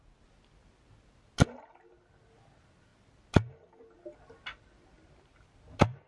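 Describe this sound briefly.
Paintball gun fired underwater from a CO2 tank.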